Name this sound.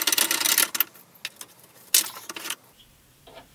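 workbench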